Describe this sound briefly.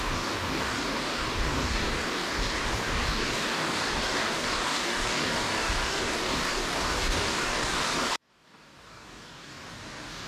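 Steady rushing of a mountain creek flowing along the trail.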